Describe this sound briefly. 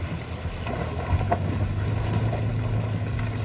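Off-road truck driving slowly along a dirt trail: a steady low engine drone with a few sharp knocks and rattles.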